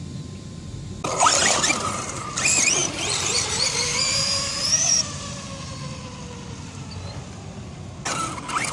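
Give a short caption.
Electric RC monster truck driving on asphalt: its brushless motor whines high, rising and falling as it speeds up and slows, with tyre noise.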